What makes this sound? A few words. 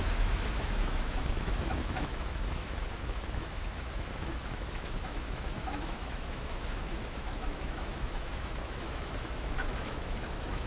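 rain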